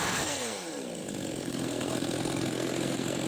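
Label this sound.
chainsaw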